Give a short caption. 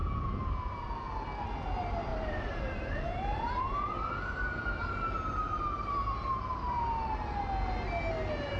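Emergency siren of a British Army DAF LF bomb-disposal truck sounding a slow wail.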